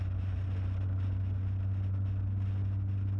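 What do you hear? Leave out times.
A car engine pulls hard on a race track under a steady rush of wind.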